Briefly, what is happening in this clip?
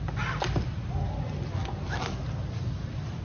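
Paint protection film rustling and crinkling in short bursts as it is stretched and pressed over a car's side mirror, over a steady low hum.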